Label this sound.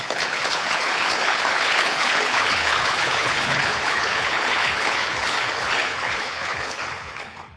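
applause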